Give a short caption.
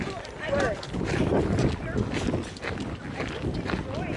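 Footsteps on a dry, stony trail scattered with pine debris, an irregular run of small steps, with people talking indistinctly under them.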